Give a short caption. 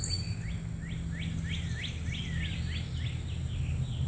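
Birds calling, with repeated rapid series of short chirps and a few clear high whistled notes, over a steady low hum.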